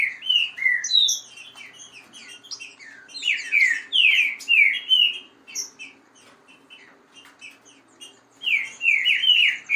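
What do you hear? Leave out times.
Green-winged saltators (trinca-ferro) singing in a contest.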